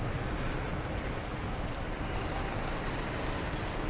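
Street traffic noise: a steady low rumble of cars and motorbikes, picked up by a wireless lapel mic worn under a shirt.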